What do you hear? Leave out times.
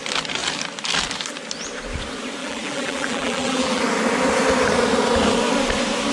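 A swarm of honeybees buzzing steadily around their opened nest.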